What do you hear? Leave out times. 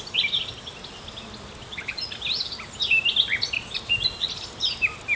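Small songbirds chirping and twittering, a dense run of short, high calls overlapping one another.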